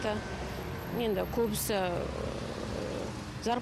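A woman talking in short phrases with pauses, over the steady sound of road traffic passing on the street.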